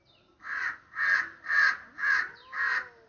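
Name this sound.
crow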